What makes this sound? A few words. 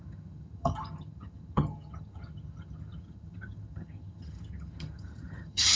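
pouring wine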